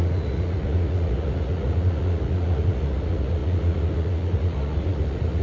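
Cruise ship's machinery running with a steady low hum, alongside the pier before departure.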